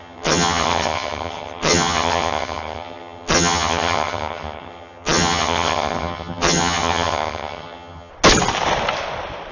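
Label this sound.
rifle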